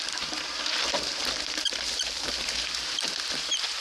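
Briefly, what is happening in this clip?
Mountain bike rolling fast down a leaf-covered dirt forest trail: the hiss of the tyres over leaves and dirt, with frequent sharp clacks and rattles as the bike hits bumps and roots.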